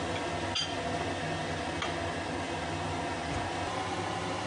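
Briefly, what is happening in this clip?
Food frying in a pan with a steady sizzle.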